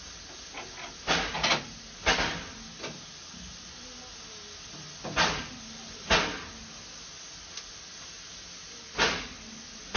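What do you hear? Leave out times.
Steam locomotive standing while it takes on water.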